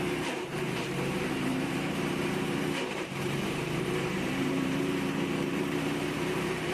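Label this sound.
grass chopper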